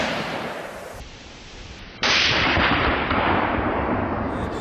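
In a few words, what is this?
rifle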